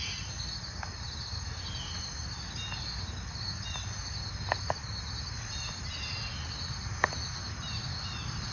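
Outdoor ambience: insects buzzing steadily over a low rumble, with a few faint short chirps and clicks.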